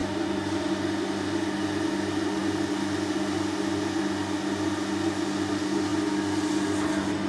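Carpet extraction machine running steadily as its wand is drawn across a rug: a constant motor hum over a rushing suction noise.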